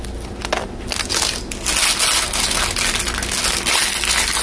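Thin plastic bag of Lego pieces crinkling as it is handled. Faint at first, then a dense run of crackles from about one and a half seconds in.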